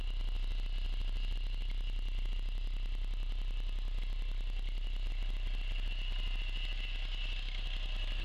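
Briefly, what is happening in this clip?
Diesel engine of a 1989 Blue Bird school bus idling steadily.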